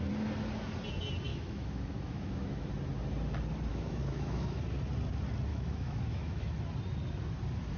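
Street traffic: motor vehicles running by with a steady engine rumble, and voices faint in the background.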